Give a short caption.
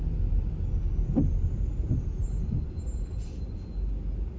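Inside a car crawling in heavy traffic: a steady low rumble of engine and surrounding traffic.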